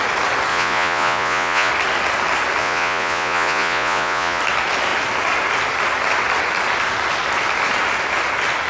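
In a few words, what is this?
applause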